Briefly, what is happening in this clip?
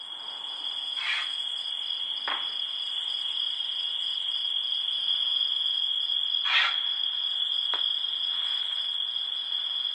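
Recorded fireworks ambience played by a smart-lighting app: a steady high-pitched trill throughout.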